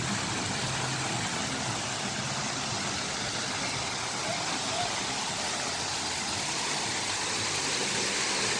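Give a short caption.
Steady rushing and splashing of an artificial waterfall pouring over faux-rock walls into a pond.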